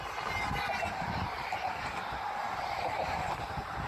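Steady noise of traffic passing on the highway beside the walkway, with faint chatter from passing pedestrians.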